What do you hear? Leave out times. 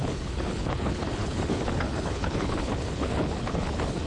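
Steady, loud wind noise on a camera microphone mounted on a Cessna light aircraft's tail, over the drone of the plane's engine and propeller.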